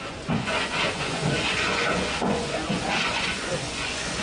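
Ginger-garlic paste and chilli powder sizzling as they hit hot oil and fried onions, stirred with a large slotted metal ladle in a big aluminium pot, the ladle scraping the pot in repeated strokes.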